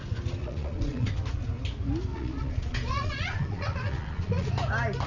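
Children shouting and calling out as they play, their high voices rising about halfway through and again near the end, over faint distant chatter and a steady low rumble.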